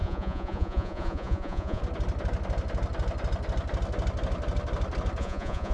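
Farm tractor's diesel engine running with an even low throb while its hydraulics slowly lift a chained load.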